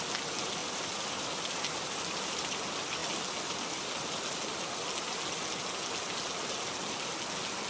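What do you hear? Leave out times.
Steady heavy rain, an even hiss.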